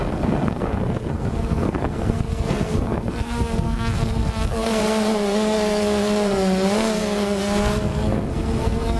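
DJI Phantom quadcopter's motors and propellers buzzing, heard from the camera on board, the pitch wavering as it manoeuvres. Wind noise on the microphone covers much of the buzz in the first half.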